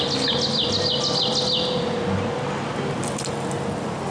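A songbird singing a quick series of short descending notes, about five a second, which stops about two seconds in. A few light clicks follow about three seconds in.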